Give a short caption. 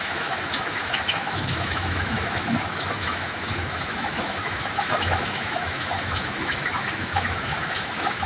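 Steady rain of a rainstorm, with many small drops tapping close by.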